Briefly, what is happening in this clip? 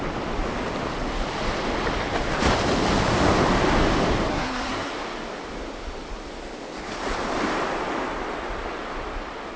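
Ocean surf: small waves breaking and washing up a sandy beach.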